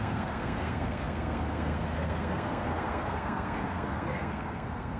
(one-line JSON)
{"title": "Parque Barrio José Joaquín Várgas, Dg, Bogotá, Colombia - José Joaquín Vargas Park on a cloudy day with blizzards, little traffic and birds singing.", "date": "2021-11-18 16:25:00", "description": "Jose Joaquin Vargas Park is located near the lung of Bogota, it is a very large park where you can hear the birds, children playing, people playing sports, playing soccer, tennis, basketball and volleyball, in a meeting point for people with their dogs with few dialogues, is near a street with few cars, motorcycles and is in an area of airplane flights.\nIn addition, people pass by selling their products, such as ice cream, candy and food.", "latitude": "4.67", "longitude": "-74.09", "altitude": "2553", "timezone": "America/Bogota"}